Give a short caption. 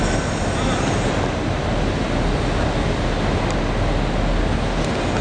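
Steady urban background rumble of city traffic, with no distinct events.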